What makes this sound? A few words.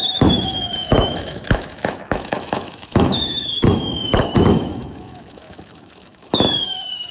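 firework fountain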